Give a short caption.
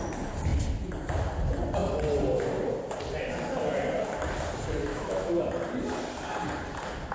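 Table tennis balls clicking off bats and tables again and again during rallies, with people talking in the background.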